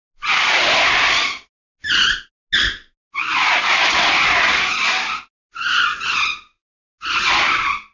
Screeching Tyres
A sequence of 16 tyre squeals that might be a useful accompaniment in a car chase scene. Each of the squeals is separated by some silence so should be easy to edit. All of the squeals go from right to left; just flip the channels if you need the opposite. If you need mono, mix the two channels together, there shouldn't be any phase cancellation issues.
These have actually been created by dragging a rubber hot water bottle over a tiled floor - this is an old Foley trick.
Recorded using a pair of Sennheiser MKH 8040s in XY configuration.
car-chase, screeching-tires, screeching-tyres, squealing, squealing-tyres, tires